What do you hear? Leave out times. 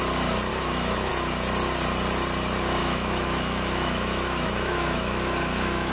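Small single-cylinder air-cooled petrol engine of a walk-behind tiller running steadily under load as its tines dig and churn the soil.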